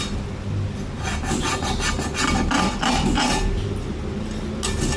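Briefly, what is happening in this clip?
Cleaver blade scraping and cutting into a whole round scad on a wooden chopping board: faint clusters of short rasping strokes.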